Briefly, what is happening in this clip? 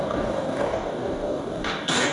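Skateboards on concrete: sharp cracks of the board's tail popping and the wheels landing, with the wheels rolling on rough pavement between tricks.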